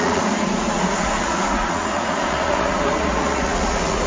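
Road traffic driving past, with tyre hiss and a low engine rumble. The hiss is loudest about a second in, and the deep rumble grows stronger in the second half.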